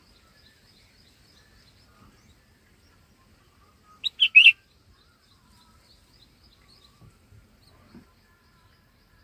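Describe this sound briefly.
Red-whiskered bulbuls calling at the nest.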